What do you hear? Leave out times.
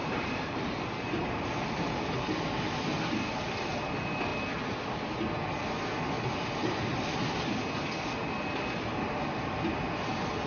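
Automatic kitchen towel packing machine running: a steady, loud mechanical clatter.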